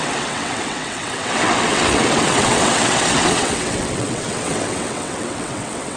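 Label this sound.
surf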